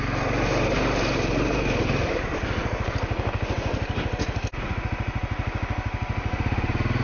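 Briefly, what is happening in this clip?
Honda CRF250L's single-cylinder four-stroke engine running at low road speed on a gravel track, with wind and gravel noise swelling at times.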